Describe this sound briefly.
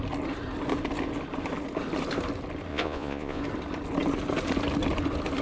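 Hardtail mountain bike riding fast down a leaf-covered dirt singletrack: tyres rolling and crunching over dirt and leaves with a steady hum, and the bike knocking and rattling over bumps, heard through a chest-mounted GoPro.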